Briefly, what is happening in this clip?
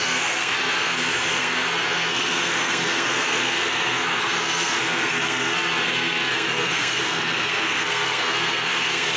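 ATR 72's twin turboprop engines running at taxi power: a loud, steady propeller drone made of several even tones, with a hissing whine on top.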